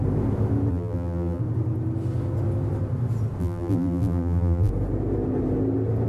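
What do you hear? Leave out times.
Nissan Diesel KL-JP252NAN city bus under way.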